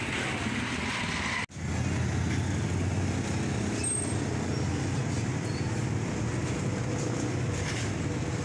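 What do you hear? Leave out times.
Street traffic noise: engines of passing motorcycles, tricycles and cars running steadily.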